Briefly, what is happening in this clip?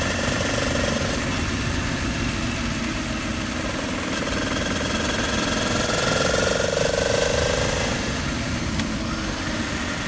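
Honda Transalp 700's V-twin engine running on the move, its pitch shifting with throttle and gear changes, over a steady low rush of wind and road noise.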